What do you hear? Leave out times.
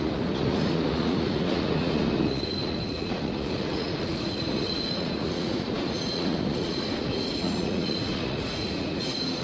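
Subway train running on the rails, a loud steady rumble of wheels and cars.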